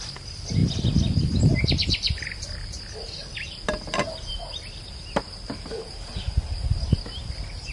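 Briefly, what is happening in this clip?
Insects trilling on one steady high note, with birds chirping now and then. Low thumps and knocks come and go.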